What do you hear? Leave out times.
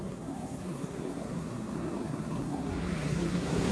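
Road traffic: cars and other vehicles passing along a street.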